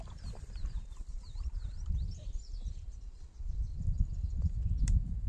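Small birds chirping in quick, high, up-and-down chirps, mostly in the first half, over a low rumble of wind on the microphone. There is one sharp click near the end.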